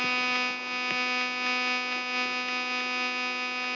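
A steady electrical buzz, one unchanging pitched hum with many overtones, with faint ticks of chalk tapping on a blackboard.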